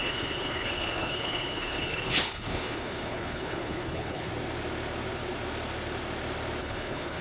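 Fire apparatus's engine idling steadily, with a thin steady high tone over it that cuts off about two seconds in at a short, sharp burst of hiss.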